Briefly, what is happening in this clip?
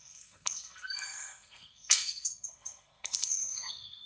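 Repeated high-pitched chirping and squealing animal calls in short bursts, one after another.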